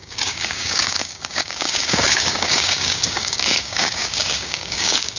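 Footsteps through dry leaf litter on a woodland floor: an uneven run of rustling crunches.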